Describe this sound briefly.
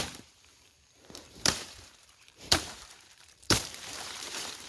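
A blade chopping dry branches on the ground.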